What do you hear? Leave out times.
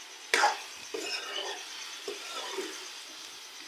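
Pork pieces sizzling in a metal kadhai, with a spatula repeatedly scraping and knocking against the pan as the meat is stirred.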